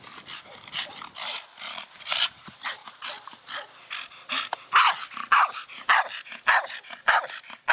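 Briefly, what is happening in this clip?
Staffordshire Bull Terrier barking at play with his ball.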